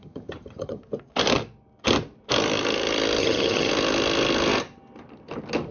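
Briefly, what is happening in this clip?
Cordless wrench driving the lawn mower's 16 mm blade bolt tight: a few short blips.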